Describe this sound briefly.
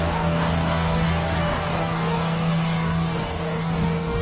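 Ventrac 4500Y compact tractor's Yanmar diesel engine running at a steady speed while the tractor pushes snow with its front blade.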